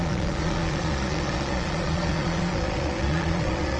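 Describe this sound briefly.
Tormach 1100MX CNC mill spindle running an end mill through a light side-milling finish pass around two posts under flood coolant.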